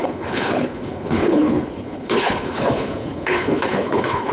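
Long metal spatula scraping and knocking against a large metal cooking pot as chopped onions frying in oil are stirred, in irregular strokes roughly once a second. The onions are being slowly browned for a masala base.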